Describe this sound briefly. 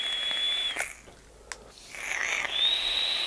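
Mouth-to-lung draws through an e-cigarette tank with a 0.3-ohm coil firing at 19 watts: a steady airflow hiss with a high whistle. There is one short draw.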